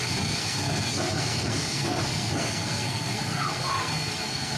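1936 Liverpool double-deck electric tram, car 869, rolling along its track with a steady low rumble from wheels and motors.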